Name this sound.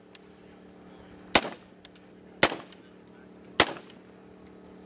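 drone, rifle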